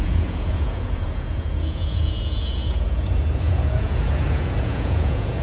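Hydraulic hose crimping machine's electric motor and oil pump running with a steady low hum while its dies crimp a hydraulic hose fitting.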